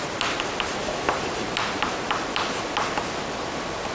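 Chalk writing on a chalkboard: a string of faint, sharp taps as the chalk strikes the board with each stroke, about nine in three seconds.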